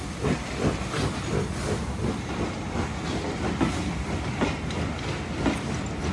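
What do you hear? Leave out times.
LMS Jubilee class steam locomotive working a train away from a standstill.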